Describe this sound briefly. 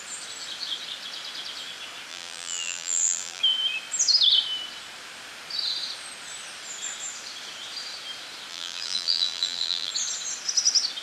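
Small birds chirping and twittering.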